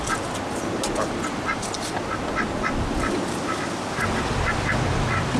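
Ducks quacking, a run of short repeated calls, with a low steady hum joining about four seconds in.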